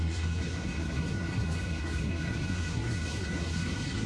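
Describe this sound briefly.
Freight cars rolling past at a grade crossing, a steady low rumble of wheels on rail. Over it the crossing bell rings steadily with a rapid pulse.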